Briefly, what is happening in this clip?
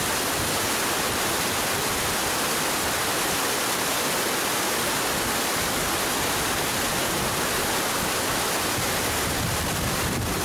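Gusty wind buffeting the microphone over the steady rushing noise of a Boeing 777-300 rolling down the runway after landing, with no clear engine whine standing out.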